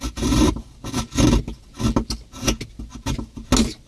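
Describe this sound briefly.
Chisel paring beech inside a wooden plane's mouth opening.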